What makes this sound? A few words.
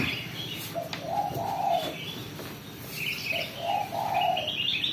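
dove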